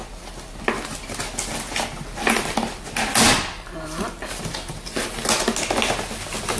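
Cardboard box flaps being pulled open and handled: scattered scrapes and taps, with one loud, sharp knock about three and a half seconds in.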